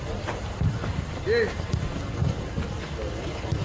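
Sharp thuds of a football being kicked during passing play, four strikes, the loudest about a second in, with faint distant shouts between them.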